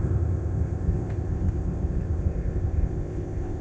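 Low, steady rumble of distant road traffic under a constant hum.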